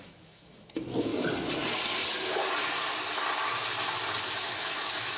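Commercial flushometer toilet flushing: a sudden loud rush of water starts about a second in, holds steady, and begins to fade near the end.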